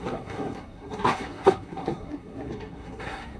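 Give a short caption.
Irregular knocks, clunks and clattering of objects being handled and set down.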